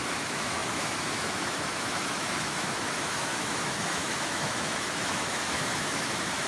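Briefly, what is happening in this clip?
A river in flood.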